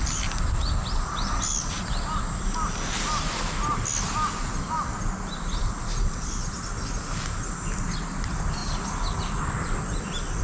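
Outdoor ambience: a bird calls a quick run of about six short, hooked notes a couple of seconds in, with fainter high chirps from other birds scattered throughout. A low rumble sits under it all on the microphone.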